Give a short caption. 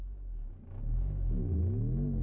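Two 15-inch subwoofers, wired in parallel and driven by a homemade discrete audio amplifier, playing an undulating bass test signal.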